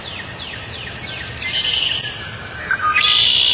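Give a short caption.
Songbirds chirping and calling over a low, steady background rumble of outdoor ambience.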